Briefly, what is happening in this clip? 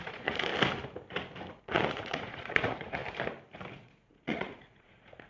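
Paper gift bag rustling and crinkling as it is handled and lifted, with a few light knocks.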